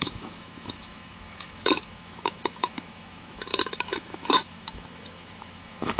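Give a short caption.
A small glass jar and its lid being handled.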